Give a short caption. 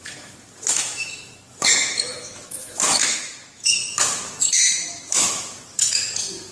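Badminton shoes squeaking and thudding on a hard hall floor during a footwork drill: an irregular run of sharp high squeaks and footfalls as the player lunges and pushes off.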